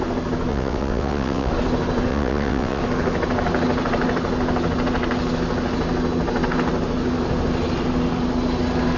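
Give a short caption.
Steady drone of a running engine holding a constant pitch.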